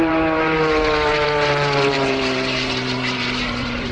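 Wolf Pitts Pro aerobatic biplane's piston engine and propeller passing by in flight, a steady drone that falls smoothly in pitch as it goes past, then levels off and fades slightly.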